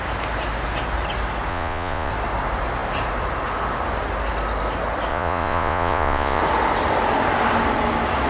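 Songbird singing: a run of quick high notes and short trills from about three to seven seconds in, over the steady hum of road traffic.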